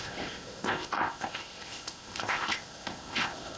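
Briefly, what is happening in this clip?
Metal kitchen tongs clicking and clattering against a foil-lined metal baking pan as pieces of spare rib are shifted, several separate short clatters.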